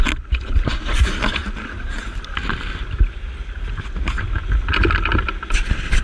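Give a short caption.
Wind buffeting the microphone and water rushing along a sailing yacht's hull, with scattered knocks and taps.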